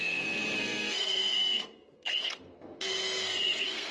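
Cordless drill boring holes through the baler's sheet-metal side panel: the motor whines, its pitch dipping and wavering as the bit loads up in the steel. It stops a little under two seconds in, gives a short burst, then runs again near the end.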